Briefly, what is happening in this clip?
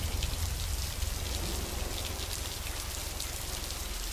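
Steady rain falling, with a fine crackle of drops.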